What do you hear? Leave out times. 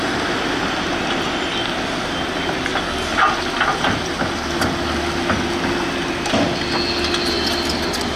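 Volvo 210B excavator's diesel engine and hydraulics running steadily, the engine note shifting as the machine works.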